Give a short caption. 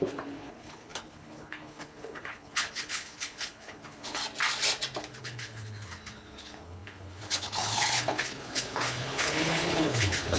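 Makita cordless drill running in short bursts, drilling pilot holes through a metal hinge into wood, with knocks of wood and tools being handled between runs.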